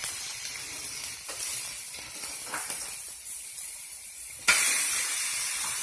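Pork chops sizzling in hot sesame oil in an electric skillet, a steady frying hiss. About four and a half seconds in it suddenly gets louder as another chop is flopped down into the oil.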